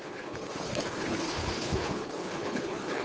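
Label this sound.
wind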